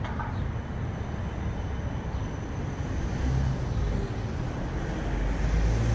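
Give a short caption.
City street traffic: cars and a tram going by, a steady roar with a low rumble.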